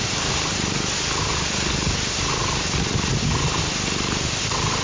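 Domestic cat purring softly close up, a low, even rumble that swells and eases with each breath.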